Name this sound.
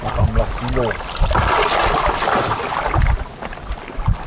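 water splashing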